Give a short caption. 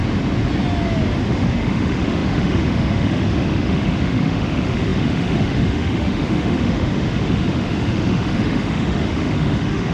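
Ocean surf breaking on a sandy beach: a steady, deep rushing of waves that holds an even level throughout.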